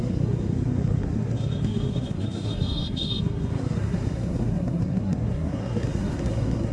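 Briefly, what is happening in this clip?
Old Vespa scooter's single-cylinder two-stroke engine running under way, the rider's-eye recording picking up its steady drone with road noise.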